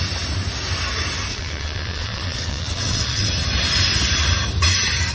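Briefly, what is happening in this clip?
Norfolk Southern manifest freight train's cars rolling past: a continuous rumble of wheels on rail.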